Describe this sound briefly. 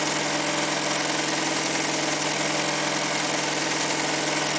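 Early-1960s Mitsubishi MAZ4 all-metal sewing machine running steadily at speed, sewing decorative embroidery stitches.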